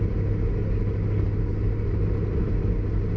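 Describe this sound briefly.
Class 153 diesel railcar running at a steady speed: a steady drone from its underfloor Cummins diesel engine with the rumble of wheels on rail. There is a constant low hum, with no rail-joint clicks and no change in pace.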